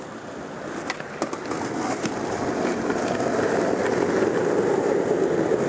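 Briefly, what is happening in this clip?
Skateboard wheels rolling over rough concrete.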